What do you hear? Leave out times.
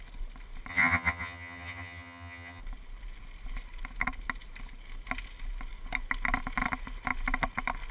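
Rattling of a GoPro HD camera's loose mount on a mountain bike running downhill over gravel, with tyre noise on the gravel.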